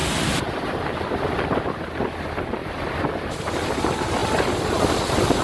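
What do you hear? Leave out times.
Rushing, churning water of a motor yacht's wake, mixed with wind buffeting the microphone.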